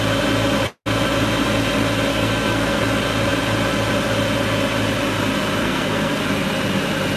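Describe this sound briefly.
Golf cart running while being driven: a steady low hum with a faint regular pulsing.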